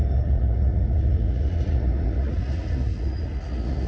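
Diesel locomotive's engine running as it moves along the adjacent track, a heavy low drone that eases off a little about two and a half seconds in.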